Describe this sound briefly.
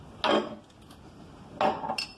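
Hand tools clinking and knocking on metal while nuts on the front suspension are fastened.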